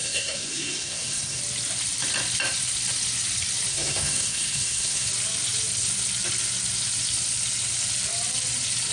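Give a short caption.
Chicken thighs and sausages sizzling in oil in a stainless steel frying pan, with a few sharp clicks as the pieces are turned.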